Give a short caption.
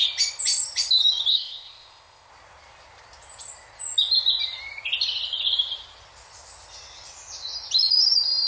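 Songbirds singing.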